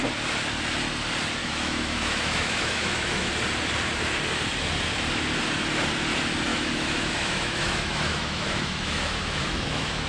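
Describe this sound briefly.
Car wash spray wand rinsing water over a Jeep's open engine bay and front end.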